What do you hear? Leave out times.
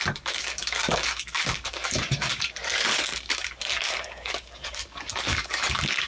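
Foil pouch of Model Magic clay crinkling and crackling irregularly as it is twisted and pulled by hand in an effort to tear it open.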